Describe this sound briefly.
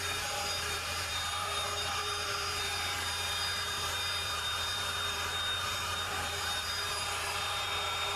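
Dirt Devil Quick Flip Pro cordless handheld vacuum running steadily with a constant motor whine, its nozzle worked over car carpet and seat upholstery.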